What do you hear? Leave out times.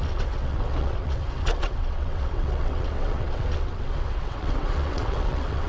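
Wind rushing over the microphone of a camera on a moving bicycle.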